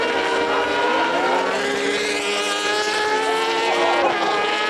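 Supersport racing motorcycle engines at high revs, their pitch slowly climbing as the bikes accelerate away.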